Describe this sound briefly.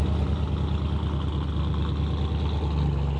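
Supercharged V8 of a 1957 Chevrolet Bel Air running at low speed as the car rolls past and pulls away.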